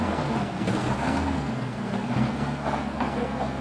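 A vehicle engine running with a low steady hum, its note stepping up and down a few times, over a constant rushing noise.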